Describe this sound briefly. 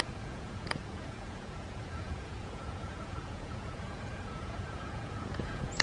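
Canada geese honking.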